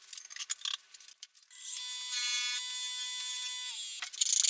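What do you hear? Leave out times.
Hand tools working the wooden neck tenon on a workbench: light clicks and taps.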